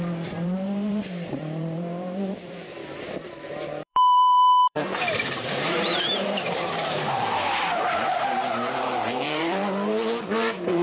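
Rally car engines revving hard, rising in pitch through each gear and dropping at the shifts. From about five seconds in it is a Subaru Impreza WRC's turbocharged flat-four driven flat out past the camera. A steady, high beep cuts in twice for under a second, about four seconds in and near the end.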